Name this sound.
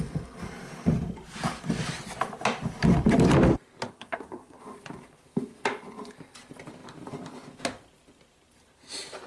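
battery cables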